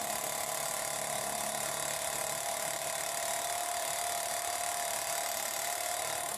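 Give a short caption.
Valve-tapping (impact lapping) machine rapidly hammering a valve up and down on its seat in an OM366 cylinder head, lapping it in with paste.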